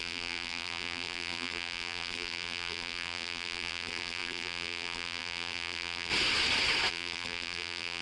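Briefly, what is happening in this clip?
Water pouring from a concrete culvert and splashing into a stream: a steady rushing and splashing.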